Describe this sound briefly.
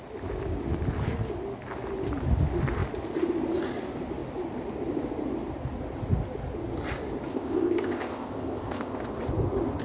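Domestic pigeons cooing over and over, with gusts of wind buffeting the microphone several times.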